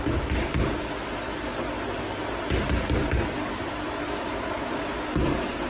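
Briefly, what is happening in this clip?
Gloved punches landing on a leather heavy bag.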